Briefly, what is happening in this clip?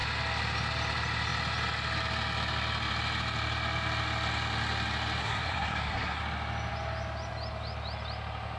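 Massey Ferguson 260 tractor's three-cylinder diesel engine running steadily under load while pulling a heavy cultivator through dry soil.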